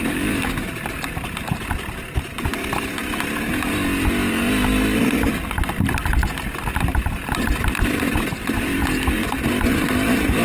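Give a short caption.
Off-road vehicle travelling a rough trail.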